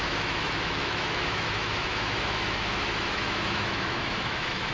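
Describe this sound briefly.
Ursus 1201 tractor's six-cylinder diesel engine running steadily.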